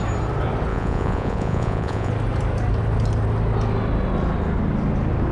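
City street traffic, with a large vehicle's engine running close by as a steady low hum that is strongest through the middle.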